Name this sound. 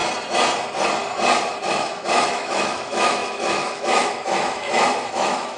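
model train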